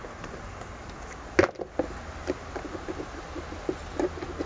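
Light clicks and knocks of hard plastic being handled: a 3D-printed part set in a plastic storage tub, with one sharper knock about one and a half seconds in.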